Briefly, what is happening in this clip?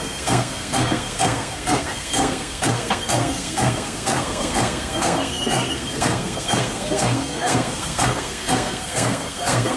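Steam locomotive No. 89, a Canadian National 2-6-0, under way, its exhaust chuffing in a regular rhythm over a steady hiss of steam.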